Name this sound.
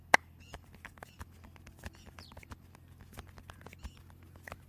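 head massage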